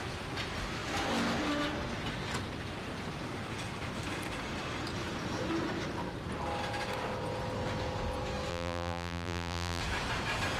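Train running past with steady rail noise. About six and a half seconds in, a horn sounds one held chord for roughly two and a half seconds.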